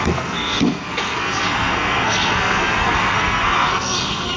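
A small toy basketball striking a plastic toy basketball hoop: three sharp hollow knocks in quick succession, the last one softer.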